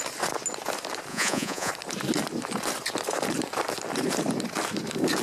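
Footsteps crunching on packed snow at a walking pace, about one step a second.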